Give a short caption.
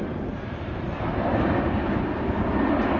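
Airbus A380 in flight.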